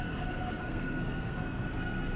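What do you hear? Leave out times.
Seoul subway train running at a station.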